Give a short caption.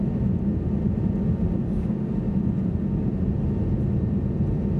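Steady cabin hum inside an Airbus A320neo with its CFM LEAP-1A engines running, heard from a seat near the front. The hum is mostly low, with a few faint thin tones above it and a few faint ticks.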